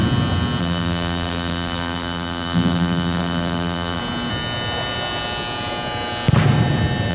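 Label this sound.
football kick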